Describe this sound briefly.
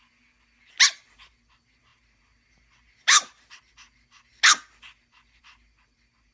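Pug puppy barking: three sharp barks.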